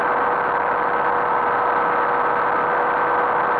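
Ultralight aircraft's engine and propeller running steadily in level flight, heard on board with rushing wind: an unchanging drone with a steady hum.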